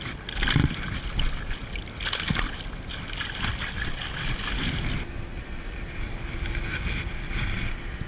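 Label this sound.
water splashing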